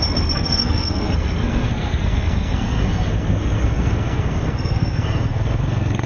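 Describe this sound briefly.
Loud, steady rumble of road traffic.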